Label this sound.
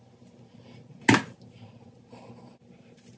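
hair curler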